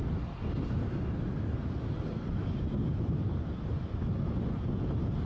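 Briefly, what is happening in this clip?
Steady low rumble of Boeing 737 jet engines at climb power after a touch-and-go, mixed with wind buffeting the microphone.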